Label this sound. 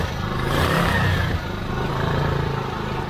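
generator engine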